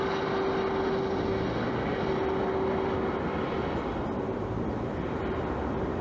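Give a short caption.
A passing vehicle.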